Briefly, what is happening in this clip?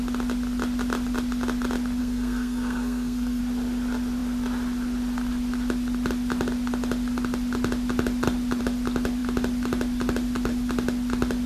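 Long natural fingernails tapping on a black leather armrest cushion: many quick, light clicks in irregular runs, over a steady low hum.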